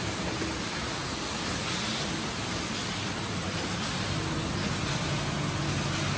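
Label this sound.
printing press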